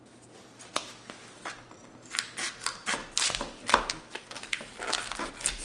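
Kitchen scissors snipping through a vacuum-sealed plastic bacon package: a run of sharp snips with plastic crinkling. It starts about a second in and comes thicker from about two seconds in.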